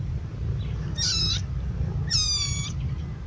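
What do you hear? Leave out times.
A kitten mewing.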